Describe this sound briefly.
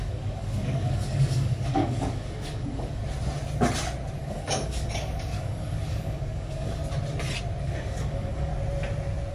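A large metal skimmer scraping and knocking against a big pan of steaming rice as pulao is turned, with irregular sharp knocks over a steady low rumble.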